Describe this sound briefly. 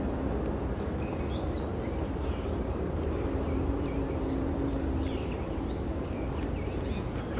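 Small birds chirping and twittering in short rising and falling notes over a steady low outdoor background noise.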